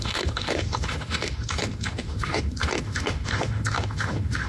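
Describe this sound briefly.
Young wild pig chewing and crunching bait off the ground.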